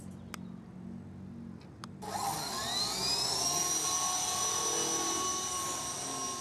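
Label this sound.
RC helicopter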